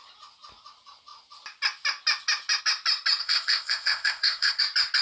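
Female chukar partridge calling: a faint run of quick notes that swells about two seconds in into a loud, fast, even series of repeated call notes, about six or seven a second.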